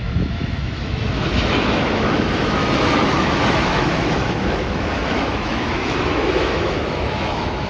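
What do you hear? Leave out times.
Boeing 787 Dreamliner jet engines passing low overhead on final approach with landing gear down.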